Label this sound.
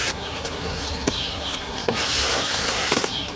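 body filler spreader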